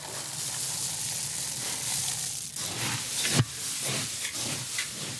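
Fried peanuts poured from a large metal bowl onto a heap of puffed rice, a steady rushing patter for about three seconds. Then a ladle stirs the mix, making a run of uneven scraping strokes with a sharp knock about three and a half seconds in.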